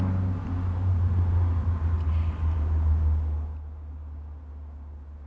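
A low, steady rumble, loud at first, fading away over the second half.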